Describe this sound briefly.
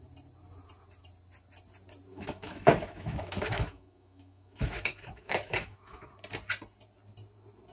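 Irregular rustling, scratching and knocking from a groundhog clambering over an upholstered office chair and a towel draped on it.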